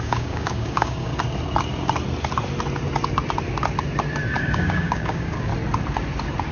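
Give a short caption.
Horse-drawn calèche.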